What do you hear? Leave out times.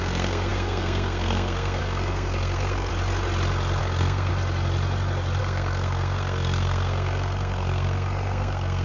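Mahindra Arjun 555 DI tractor's diesel engine running steadily as the tractor drags sand with its rear blade.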